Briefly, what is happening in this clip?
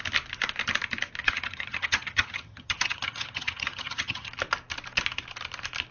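Typing on a BlitzWolf BW-KB1 63-key mechanical keyboard with Gateron red (linear) switches.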